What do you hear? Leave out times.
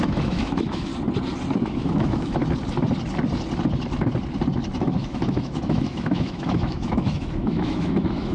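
Alpine slide sled running down its track: a steady rough rolling noise with rapid small knocks, mixed with wind on the microphone.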